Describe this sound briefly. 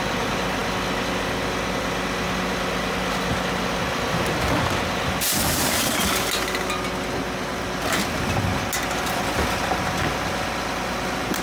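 Mack LEU garbage truck's engine idling steadily.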